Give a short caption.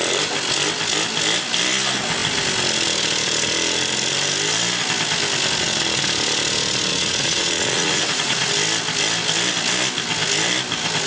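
Yamaha Jog scooter's 50cc two-stroke single-cylinder engine running.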